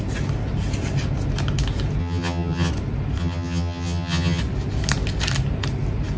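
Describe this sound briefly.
Gloved hands handling a cardboard product box and its paper inserts: scattered light taps, scrapes and rustles over a steady low hum.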